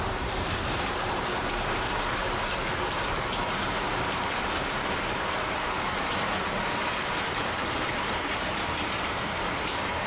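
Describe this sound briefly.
Model freight train, two electric locomotives hauling heavy wagons, running steadily along the track: an even rolling rush of wheels on rails with faint light ticks.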